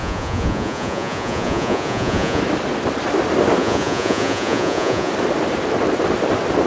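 Wind gusting on the microphone over a steady wash of sea noise.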